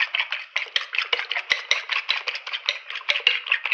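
Egg being beaten by hand in a ceramic bowl: a utensil clicks rapidly and evenly against the bowl, about seven strokes a second.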